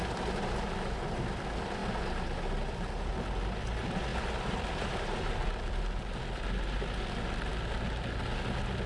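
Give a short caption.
Heavy rain beating on a car's windshield, heard from inside the cabin as a steady dense hiss over a low rumble of the moving car.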